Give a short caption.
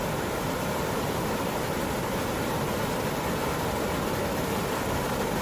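Fast river water pouring over a low stone weir: a steady rushing noise.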